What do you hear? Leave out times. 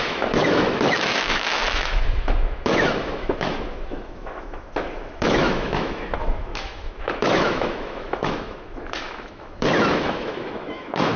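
Pangu Brazilian Box consumer firework cake firing through its shots in sequence.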